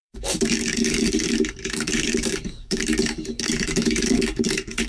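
Typing on a computer keyboard: a run of quick keystrokes entering a line of code, with short pauses between bursts.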